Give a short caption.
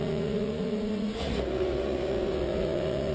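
Lotus Cup race car's engine heard from inside the cockpit.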